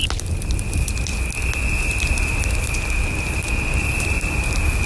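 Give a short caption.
Log fire crackling in a fireplace, irregular small pops over a low rumble of flames.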